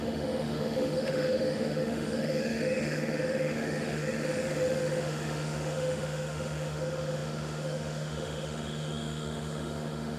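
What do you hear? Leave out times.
Electric radio-controlled model airplane's motor and propeller whining as it flies around overhead.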